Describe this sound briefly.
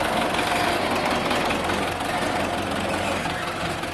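Front-loader wheeled tractor's diesel engine running steadily while its bucket works the dirt of a road surface.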